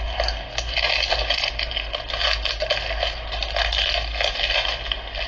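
Packaging crinkling, with irregular small clicks and crackles, as a wrapped Blu-ray case is handled.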